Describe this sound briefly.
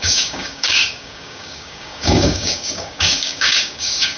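A tarot deck shuffled by hand.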